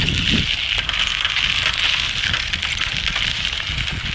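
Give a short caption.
Wind rumbling on a handheld phone's microphone during a bicycle ride, with scattered crackly handling noise.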